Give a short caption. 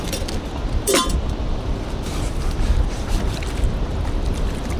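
Wind rumbling against the microphone on a small boat on open water.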